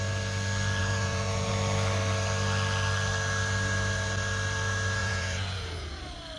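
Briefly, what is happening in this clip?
Electric motor and propeller of an E-flite P-51D RC plane running with a steady whine.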